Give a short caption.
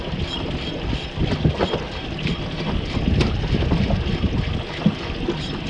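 Wind buffeting the microphone over the wash of the sea around a small boat, with scattered short clicks.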